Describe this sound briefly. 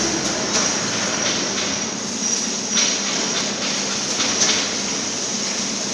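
Steady loud hiss of workshop machinery, with a few short knocks.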